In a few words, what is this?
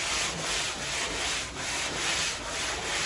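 sanding block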